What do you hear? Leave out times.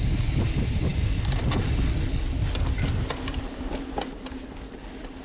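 Mountain bike riding on a dirt trail.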